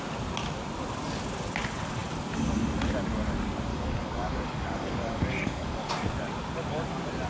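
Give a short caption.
Open ballfield ambience: faint distant voices over a steady low background, broken by several sharp clicks or knocks.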